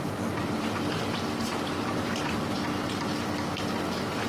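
A steady low machine hum with light, irregular clicks and ticks over it.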